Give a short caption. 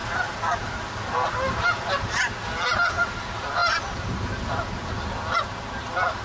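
Canada geese honking.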